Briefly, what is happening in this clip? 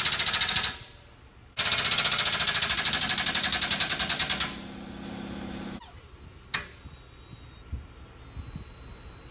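Air-over-hydraulic pump of a 50-ton pneumatic/hydraulic shop press running with a loud, rapid pulsing as it drives the ram down to dimple a lightening hole in aluminum sheet.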